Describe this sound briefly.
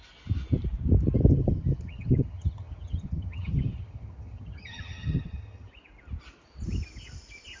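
Outdoor riverside ambience: birds calling, with irregular low rumbling on the microphone that comes and goes in gusts.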